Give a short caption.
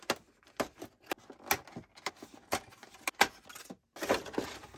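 Scissors snipping through a doll box's plastic packaging and ties, with plastic crinkling and rustling as the doll is freed from its tray: a long run of small sharp clicks and snips.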